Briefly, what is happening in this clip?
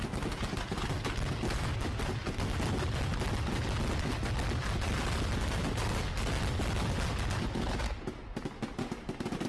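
Italian aerial firework shells bursting in rapid succession: a dense, continuous barrage of overlapping bangs and crackle over a deep rumble.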